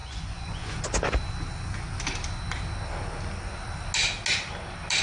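Metallic clicks of a click-type torque wrench on cylinder head bolts as they are torqued down: a few scattered clicks, then two sharp pairs of clicks near the end as the wrench breaks at its set torque.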